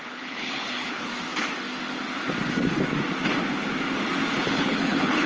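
John Deere 6250R tractor running under load as it pulls a Massey Ferguson 2270XD big square baler through straw: a steady engine drone with a few brief knocks, growing louder as it comes closer.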